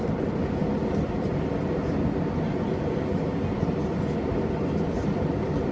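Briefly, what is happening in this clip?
Steady cabin noise of an airliner in flight, heard from inside the cabin: a dense rumble of jet engines and rushing air with a faint steady hum.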